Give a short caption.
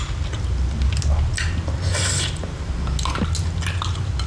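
Close-miked chewing and biting of whelk (sea snail) meat, an irregular run of short mouth clicks.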